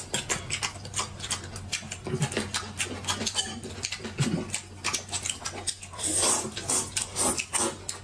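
Close-miked eating: wet chewing and lip-smacking, with quick irregular clicks several times a second and a couple of longer slurping smears a little past the middle.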